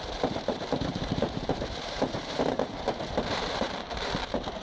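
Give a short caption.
Firework display barrage: many fireworks launching and bursting in rapid succession, making a dense, continuous crackling with frequent sharper bangs.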